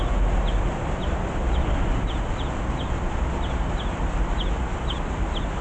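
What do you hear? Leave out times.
Juvenile greenfinch begging.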